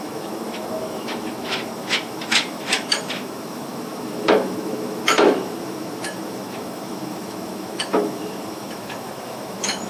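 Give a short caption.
Wrenches and bolts clinking and tapping against the steel frame of a three-bottom plow as it is being bolted together: irregular sharp metallic clicks, some in quick clusters, the louder ones ringing briefly.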